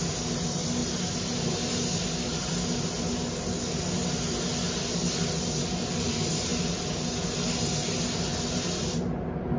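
Compressed-air gravity-feed spray gun hissing steadily as it sprays paint onto the van's panels, cutting off suddenly about nine and a half seconds in. A steady low hum carries on underneath.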